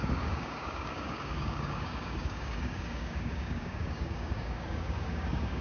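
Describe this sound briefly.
Large diesel farm tractors running and driving slowly past one after another, a steady low engine note that swells as each one passes close.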